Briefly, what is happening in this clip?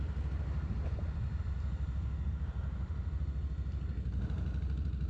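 Can-Am (BRP) Outlander 1000 ATV's V-twin engine running steadily at idle, a low even rumble.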